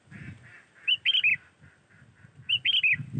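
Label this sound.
bulbul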